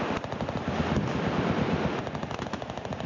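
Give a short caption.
Many machine guns firing at once from a firing line, a dense, continuous rattle of overlapping bursts with no break.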